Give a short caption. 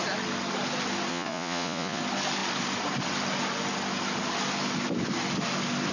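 Motorboat engine running steadily under way, with water rushing past the hull and wind on the microphone.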